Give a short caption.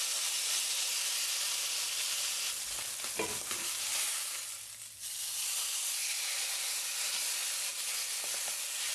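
Beef tenderloin searing in hot oil in a skillet: a steady sizzle as the meat browns.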